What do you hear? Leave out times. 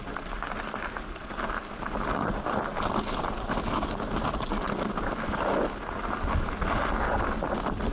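Mountain bike rolling down a rough, stony trail: tyres crunching over loose rock and the bike rattling, with frequent short knocks and clicks.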